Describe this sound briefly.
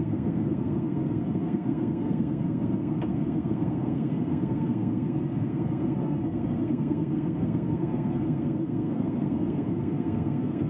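Steady cabin noise of a Boeing 767-300ER in flight: the even rushing sound of its Rolls-Royce RB211 jet engines and the airflow, heard from a seat beside the wing, with a thin steady tone running through it.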